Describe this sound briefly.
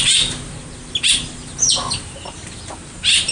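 Stilts calling: short, sharp calls repeated irregularly, often in quick runs of two to four, with brief lulls between runs.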